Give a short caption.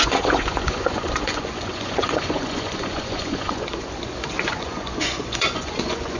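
Large pot of water boiling as rice noodles are stirred in it, with irregular sharp clicks of metal utensils knocking against the pot.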